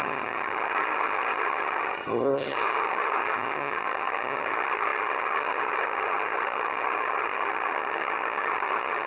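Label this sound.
radio static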